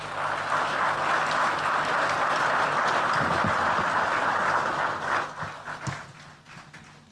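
Audience applauding, steady for about five seconds and then dying away.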